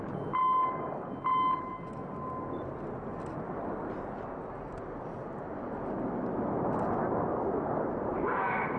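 Jet noise from a formation of BAE Hawk T1 jets flying past, a broad rushing sound that swells about halfway through and is loudest near the end. Two short steady tones sound about a second in.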